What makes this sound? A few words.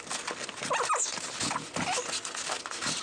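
cardboard box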